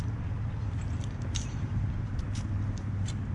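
Steady low rumble with scattered light clicks and rustles as wet weeds and bowfishing line are handled.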